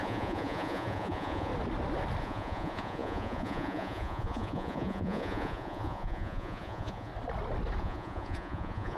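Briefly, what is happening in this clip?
Kayak paddles dipping and splashing, with water washing along a plastic sit-on-top kayak's hull as it is paddled: a steady rushing with small irregular splashes.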